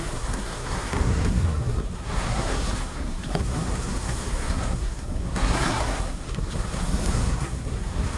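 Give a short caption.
Wind buffeting the microphone of a skier's action camera during a downhill run, a steady low rumble, with the hiss of skis scraping and carving on packed snow swelling at each of several turns.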